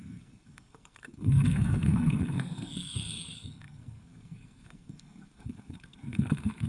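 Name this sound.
underwater noise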